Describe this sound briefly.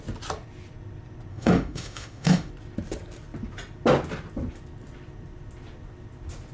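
Rigid plastic card toploaders and their box being handled and set down on a tabletop: scattered sharp clacks and knocks at uneven intervals.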